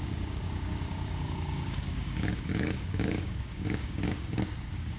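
ATV engine running with a loud, steady low rumble, broken about halfway through by a quick run of about six short revs.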